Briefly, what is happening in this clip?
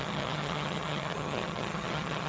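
Scania DS9 9-litre six-cylinder turbo diesel of a bus running under way, heard from inside the passenger cabin over road noise.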